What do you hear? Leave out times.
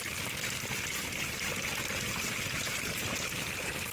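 Shallow water sloshing and splashing steadily around men wading waist-deep while they work a bamboo fence fish trap, with many small quick splashes throughout.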